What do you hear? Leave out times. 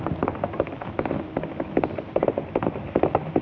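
Horse hoofbeats.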